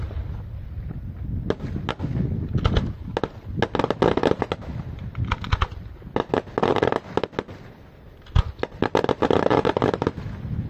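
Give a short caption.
Daytime aerial fireworks shells bursting in rapid strings of bangs and crackles.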